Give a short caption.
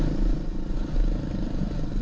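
Dirt bike engine running with a steady low rumble.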